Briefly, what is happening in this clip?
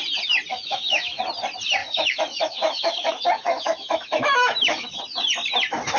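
A flock of ayam kampung (Indonesian free-range village chickens) clucking.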